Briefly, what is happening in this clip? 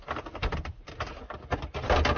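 Plastic trim clips clicking and the armrest rubbing and knocking against the console as a BMW E90's centre armrest is worked loose by hand and lifted out. The knocks come irregularly.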